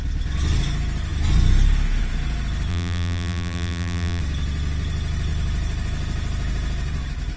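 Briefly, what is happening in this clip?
Invacar Model 70's air-cooled flat-twin engine running at a fast idle, held there by a slightly sticky throttle.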